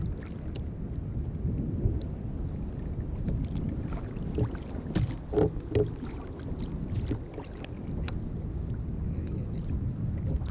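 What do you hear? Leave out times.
Wind buffeting the microphone and water lapping against a sit-on-top kayak's hull, with scattered small knocks.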